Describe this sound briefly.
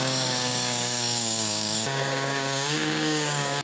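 Two-stroke gas cut-off saw running at high speed on the steel hopper of a concrete mixer truck.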